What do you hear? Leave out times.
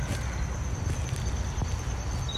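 Insects trilling outdoors in a steady high pulsing tone over a low steady rumble, with a couple of sharp clicks.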